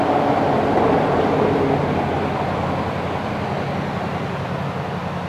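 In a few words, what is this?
rushing water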